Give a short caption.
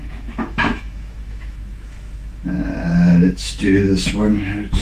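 A man muttering and murmuring to himself in short, indistinct bits that are not clear words.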